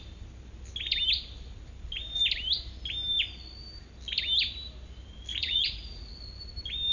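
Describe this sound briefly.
Flowerpecker calling.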